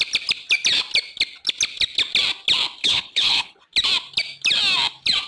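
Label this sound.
otter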